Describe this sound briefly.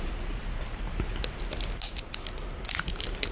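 Needle-nose pliers gripping and bending back the thin sterling silver rim of a weighted Gorham candle holder's base: irregular sharp clicks and crinkling of thin sheet metal.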